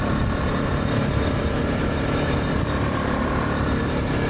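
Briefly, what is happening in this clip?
Yamaha Grizzly 660 ATV's single-cylinder four-stroke engine running steadily at cruising speed while being ridden.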